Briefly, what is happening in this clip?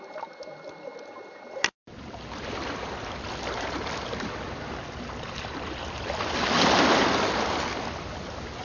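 Scuba regulator breathing recorded underwater.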